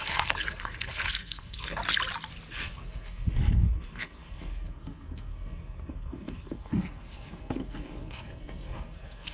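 Knocks and rustles of fishing gear being handled on the deck of a small fishing boat, with a heavier low thump about four seconds in, over a steady high insect drone.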